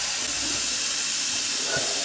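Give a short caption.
Kitchen tap running steadily into a bowl in the sink, filling it with water.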